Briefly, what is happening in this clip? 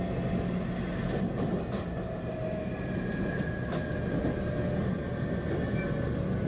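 JR Kyushu 811 series electric train heard from inside the carriage as it slows into a station: a steady rumble of wheels on rail under a motor whine that falls steadily in pitch as the train loses speed.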